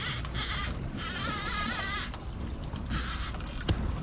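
Fishing reel whirring in several short bursts, the longest about a second long with a wavering pitch, while a hooked fish is being fought on a bent rod.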